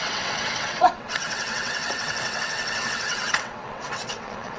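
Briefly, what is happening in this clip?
LEGO Technic Liebherr R 9800 excavator's electric Powered Up motors whirring through their plastic gear trains in several separate bursts as the tracks, boom and bucket are driven. There is one sharp click between the first two bursts.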